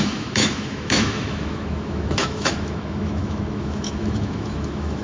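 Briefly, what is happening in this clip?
Steel sheet being struck hard and repeatedly against metal.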